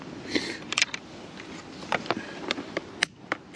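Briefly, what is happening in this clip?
Sharp clicks and small rattles from fishing tackle being handled: a hard plastic lure being unclipped from the line and a clear plastic tackle box being opened.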